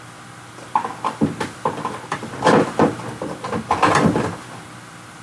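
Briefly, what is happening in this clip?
Small craft supplies being handled on a desk.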